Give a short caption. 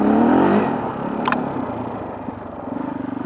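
Off-road motorcycle engine ridden hard over rough ground, revving up and easing off again and again. Five sharp clacks cut through it.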